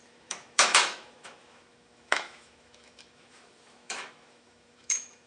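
Metal pulley and bearing parts being handled and set down on a sheet-metal workbench: about six separate clicks and clanks, some with a brief metallic ring, the loudest about a second in.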